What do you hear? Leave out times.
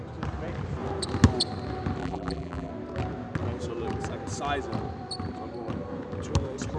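A basketball dribbled and bouncing on a hardwood gym floor in an empty arena, with many sharp, irregular bounces.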